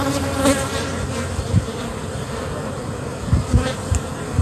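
Steady buzzing of a dense mass of Asian honey bees (Apis cerana) crawling on an open comb frame, with a few soft low thumps from handling.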